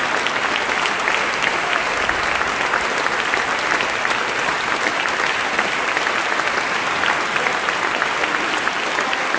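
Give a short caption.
Audience applauding, a long, steady round of clapping that neither swells nor fades.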